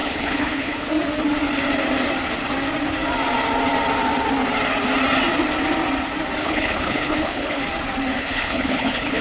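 Mosquitoes buzzing: a steady whining drone of several wavering pitches.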